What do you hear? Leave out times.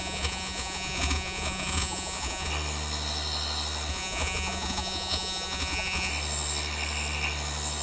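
Flex FX3331 24V cordless gear-driven orbital polisher running steadily under hand pressure while polishing car paint with a heavy cut pad: an even, low motor hum.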